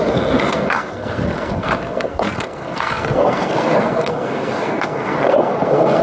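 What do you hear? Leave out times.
Skateboard wheels rolling steadily over rough asphalt, broken by several sharp clacks of the board popping and landing during a line of tricks.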